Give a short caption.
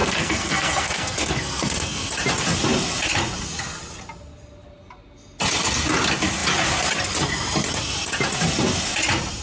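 Rotary cup-filling and foil-sealing machine running, a dense mechanical clatter of many quick clicks and knocks. It comes in several stretches that each start abruptly and fade away.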